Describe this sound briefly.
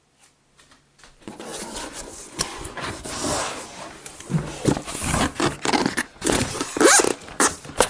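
Cardboard box and foam packing blocks rubbing, scraping and rustling as a portable power station is pulled out of its box, with several sharp knocks along the way.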